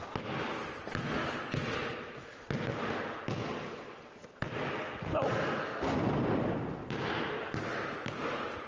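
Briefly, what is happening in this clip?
Basketballs being dribbled on a concrete floor and shot at the hoop.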